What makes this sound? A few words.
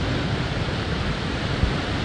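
waterfall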